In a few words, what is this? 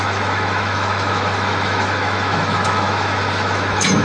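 hoist motor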